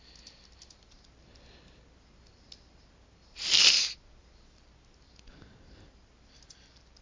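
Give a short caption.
Computer keyboard typing in scattered clusters of light key clicks.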